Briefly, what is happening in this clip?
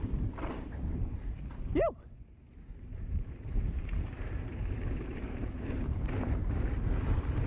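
Mountain bike rolling fast down a dirt trail.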